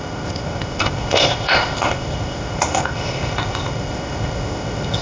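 A handful of sharp clicks and knocks from kitchen items being handled on a counter. They come between about one and three seconds in, the last two in quick succession.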